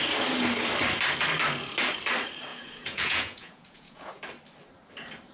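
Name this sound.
angle grinder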